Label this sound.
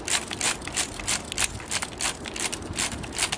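RC car engine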